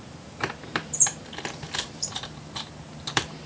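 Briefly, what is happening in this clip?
Irregular small clicks and taps of a small Phillips screwdriver working the battery's retaining screws in a laptop's metal chassis.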